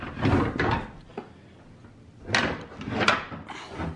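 Elk shed antlers knocking and scraping against one another as one antler is pulled free of a stacked pile: a cluster of knocks in the first second, then two louder clatters a little past halfway.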